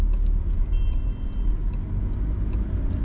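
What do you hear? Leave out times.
Car interior sound while driving: a steady deep rumble of engine and tyres, with the engine note rising several times as the car accelerates.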